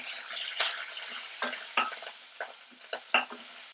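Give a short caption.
Chopped onions and curry leaves sizzling in hot oil in a steel kadai, with a spatula stirring and scraping against the pan in a series of sharp, irregular strokes.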